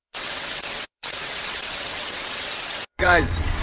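Burst of TV-style white-noise static used as a transition effect, with a brief dropout about a second in and a sudden cutoff just after three seconds. A man's voice over street traffic follows.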